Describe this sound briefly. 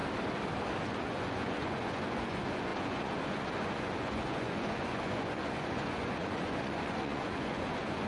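Steady heavy rain, a dense even hiss with no thunder or single drops standing out.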